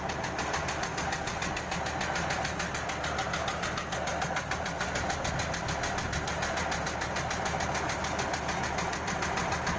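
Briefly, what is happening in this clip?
Engine of a concrete pavement paver running steadily with a fast, even knocking beat while the machine lays concrete.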